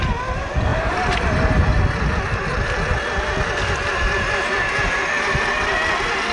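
Electric motors and gear trains of RC scale off-road trucks whining under load as they drive through a mud puddle, one towing the other. The whine's pitch drifts slowly up and down with the throttle.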